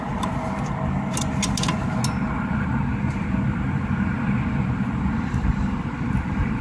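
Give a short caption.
Steady low mechanical rumble of running equipment, with a few sharp clicks as a wire terminal is pushed onto the HVAC control board.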